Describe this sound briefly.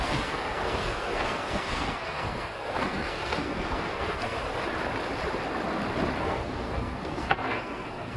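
Rushing whitewater of a class II river channel around a kayak, with splashing paddle strokes and wind on a GoPro's microphone.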